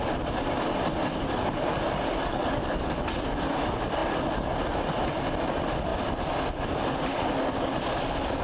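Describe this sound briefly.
A freight train of tank wagons running close alongside, heard from the moving Trans-Siberian train: a steady, loud rumbling din of wheels on rails.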